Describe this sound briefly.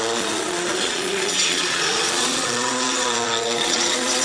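Drift cars sliding on asphalt, their engines held high in the revs over squealing tyres.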